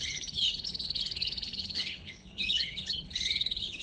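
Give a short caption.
Domestic canary singing.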